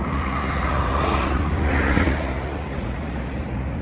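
Outdoor wind and road noise: a steady low rumble with wind on the microphone, swelling briefly about one to two seconds in as if a vehicle passes.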